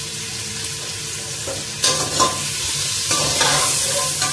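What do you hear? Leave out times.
Onions frying in hot oil in an aluminium pot, a steady sizzle.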